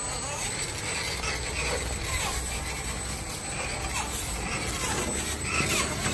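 Traxxas TRX-4 RC crawler driving over rough ground: a steady run of motor and drivetrain noise with tyres scuffing, the rebuilt transmission running without grinding.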